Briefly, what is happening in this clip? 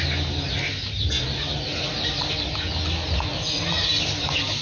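Chickens clucking over a steady low rumble, with scattered small clicks.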